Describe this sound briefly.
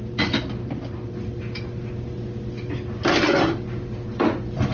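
Toy kitchen pieces being handled: a few sharp knocks and a short clatter, over a steady low hum.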